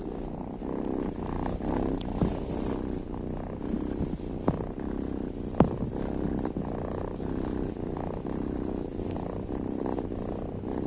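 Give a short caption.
Kitten purring steadily close to the microphone, with a few sharp clicks.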